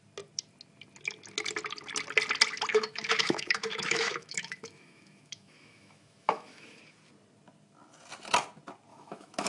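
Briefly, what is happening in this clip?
Scattered clicks and crinkling as a cardboard juice carton is handled.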